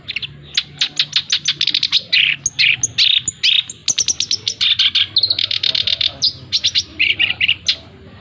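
Male black-browed reed warbler singing a fast, varied run of short high notes and trills, which stops about seven and a half seconds in.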